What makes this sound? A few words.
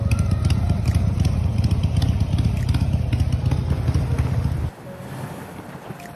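motorcycle engine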